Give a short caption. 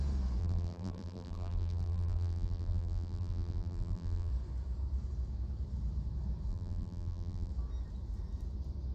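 Steady low rumble of a car's engine and road noise heard from inside the cabin in slow traffic.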